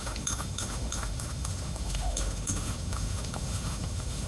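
Thick grape pickle mixture boiling hard in a wide pot over a wood fire, bubbling with a string of irregular sharp pops.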